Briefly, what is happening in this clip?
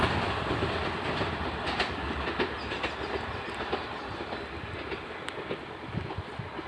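Wheels of the Amravati–Tirupati SF Express clattering over the rails as the last coach moves away, fading steadily, with scattered clacks.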